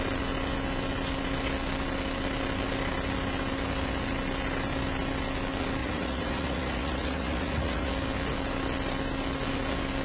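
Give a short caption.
Steady room hum from the courtroom's microphone feed, with a few brief clicks and knocks.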